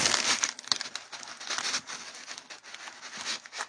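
Plastic bag crinkling and rustling in irregular crackles as it is handled.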